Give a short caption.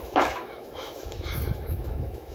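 Hampton Bay Littleton ceiling fan running, its airflow buffeting the microphone in an uneven low rumble. A few short, sharp sounds cut in.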